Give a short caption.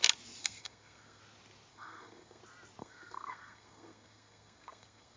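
A hooked tench splashing at the surface while it is played in on a float rod.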